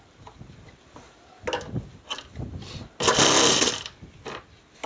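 Attempts to start a Saito FA-65 four-stroke glow engine on a model plane: an electric starter spins it in short whirring bursts, the longest about a second just past the middle and a shorter one near the end, without the engine catching and running.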